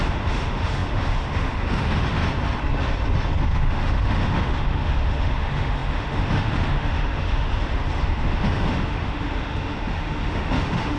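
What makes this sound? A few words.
freight train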